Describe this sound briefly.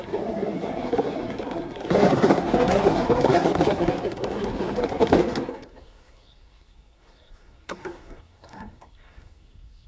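Petrol push lawn mower being wheeled out and rolled along a paved path, its wheels and body rattling and rumbling over the paving.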